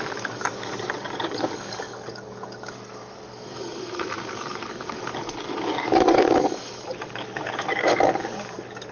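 Drip coffee maker brewing into its glass carafe, gurgling and bubbling, with two louder gurgles about six and eight seconds in.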